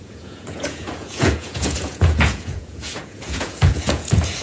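Several irregular dull thumps and bumps of a child running about a room and catching a football, the loudest near the end.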